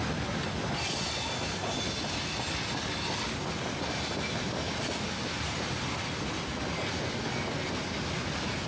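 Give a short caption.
A train hauled by the 2M62M diesel locomotive running on the track.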